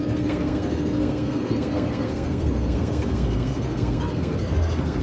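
Steady mechanical hum and low rumble of the Oblivion dive coaster's machinery as its train creeps to the edge of the vertical drop and is held there. The rumble swells briefly in the middle.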